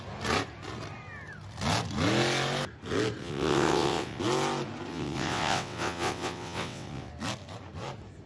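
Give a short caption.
Monster truck engines revving hard in repeated bursts, the pitch sweeping up with each rev.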